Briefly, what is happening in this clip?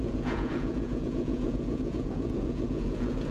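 Kawasaki ZX-6R inline-four engine idling steadily.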